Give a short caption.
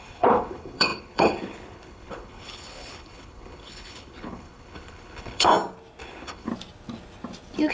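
Metal salad tongs and glass and ceramic bowls clinking and knocking as mixed salad greens are dished out, a handful of sharp knocks standing out among soft rustling of the leaves.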